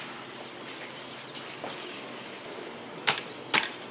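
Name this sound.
rifle buttstock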